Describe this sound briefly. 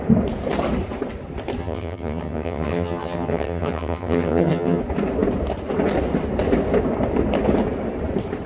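New Year's Eve fireworks and firecrackers going off across a city at once: a dense, unbroken stream of overlapping bangs and crackles.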